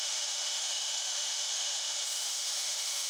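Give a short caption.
Sawmill band saw running and ripping a long wooden plank lengthwise, a loud steady hissing rush that swells and eases a few times as the board is pushed through the blade.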